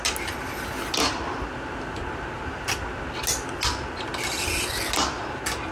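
A fingerboard rolling and scraping along a waxed ledge obstacle, with several sharp clacks as the board pops and lands, the loudest a little over half a second in and about four and a half seconds in.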